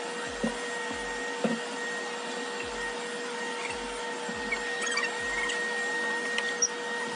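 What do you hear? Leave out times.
Deerma VC25 cordless stick vacuum running steadily as it is pushed over a rug and floor: a constant motor hum with a higher whine that changes pitch now and then. A few short sharp clicks are heard along the way.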